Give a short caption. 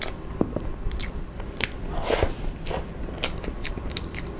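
A person eating cream cake close to a lapel microphone: chewing and mouth sounds with many short clicks.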